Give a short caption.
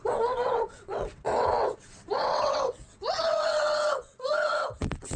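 A person's voice making a string of short screeching and wailing cries, sliding up and down in pitch, play-acting plush toy characters in a struggle.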